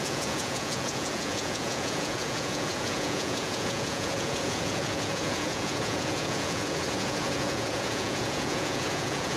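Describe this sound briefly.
Picanol GTX rapier weaving looms, several running at once: a loud, steady mechanical clatter with a rapid, even beat.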